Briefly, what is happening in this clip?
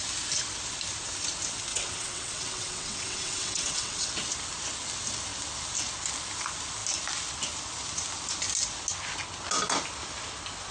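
Oysters and clams in their shells sizzling on a charcoal grill, a steady hiss dotted with scattered sharp clicks.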